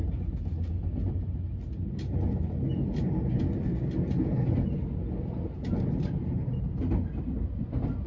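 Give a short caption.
JR West 287-series electric limited-express train running at speed, heard from inside the car: a steady low rumble with scattered light clicks.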